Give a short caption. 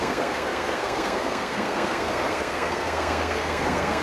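Stream water babbling steadily in an even rushing wash.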